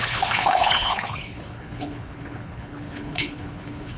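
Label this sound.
water tap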